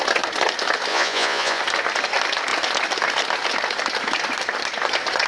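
A large crowd applauding, many hands clapping at once at a steady level.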